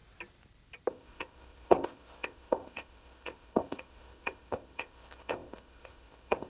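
Wall pendulum clock ticking steadily, about two ticks a second, with louder, lower knocks about once a second alongside.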